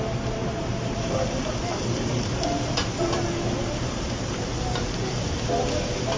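Thin, fatty slices of meat sizzling on a slotted metal Korean barbecue tabletop grill as they cook, a steady hiss. The tongs that turn the meat click against the grill plate now and then, most sharply about two and a half seconds in.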